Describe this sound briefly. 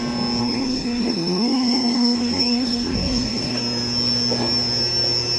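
A steady hum with a thin high whine above it, the lower hum dropping out briefly a few times, with a few faint clicks.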